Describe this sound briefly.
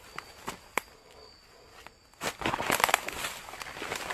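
Footsteps rustling and snapping through leaves and undergrowth.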